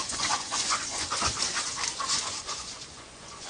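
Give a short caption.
A dog panting fast and hard during rough play, in quick breathy puffs with a couple of short lulls.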